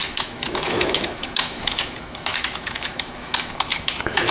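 Computer keyboard being typed on: irregular key clicks in short runs with brief pauses between them.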